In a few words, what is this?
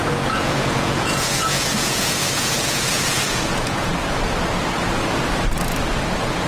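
workshop noise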